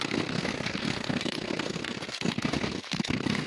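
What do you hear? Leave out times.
Meat tenderizer mallet pounding flank steak through parchment paper on a marble counter, in rapid repeated blows that flatten the meat.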